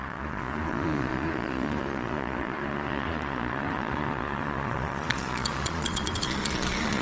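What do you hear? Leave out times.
Spinning reel being cranked to bring in a small crappie.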